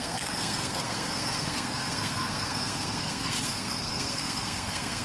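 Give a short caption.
Steady high-pitched drone of insects, one unbroken tone, over a low rumbling background with a few faint clicks.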